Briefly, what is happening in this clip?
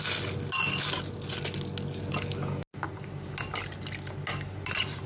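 Biscuits being dipped in a ceramic bowl of milk and set down in a glass baking dish: scattered light clinks and taps against the glass dish and the bowl, with a steady low hum underneath.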